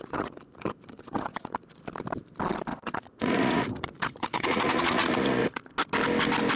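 Scattered crunching steps on gravel, then from about halfway a loud, fast, machine-like rattle that pauses briefly and starts again.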